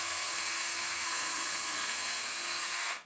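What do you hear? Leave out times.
Cordless drill running at a steady speed as it bores into the edge of an MDF panel without a pilot hole.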